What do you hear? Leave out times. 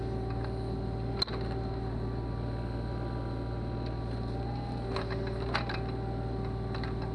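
Mini excavator's diesel engine and hydraulics running steadily under load, with a whine that shifts in pitch as the home-built ripper tooth pries at a tree stump.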